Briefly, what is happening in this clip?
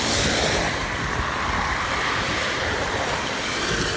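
Wind buffeting the microphone of a camera on a moving bicycle: a steady rushing noise with a gusty rumble underneath.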